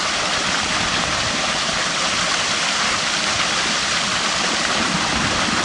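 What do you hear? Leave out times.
Small forest waterfall pouring into a shallow pool.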